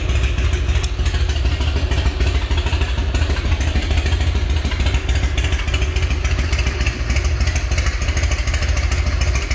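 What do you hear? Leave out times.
2001 Harley-Davidson Night Train's Twin Cam 88B V-twin idling steadily through aftermarket Vance & Hines exhaust, a loud, low, even rumble.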